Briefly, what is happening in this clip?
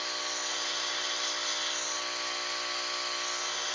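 Aoyue 932 vacuum pickup station's pump.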